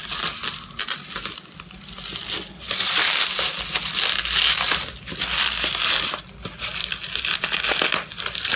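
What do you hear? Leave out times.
Bubble wrap and packing tape being torn and crumpled off a cardboard box.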